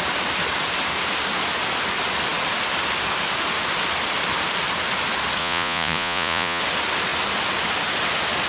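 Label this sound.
river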